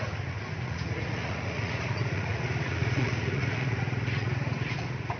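A motorbike engine running past on the street, its low hum growing louder toward the middle and easing off near the end.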